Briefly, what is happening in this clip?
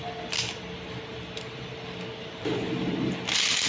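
MoYu Super RS3M ball-core maglev 3x3 speed cube turned by hand. A few separate clicks of single layer turns.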